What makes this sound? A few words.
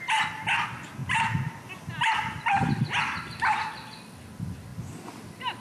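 dog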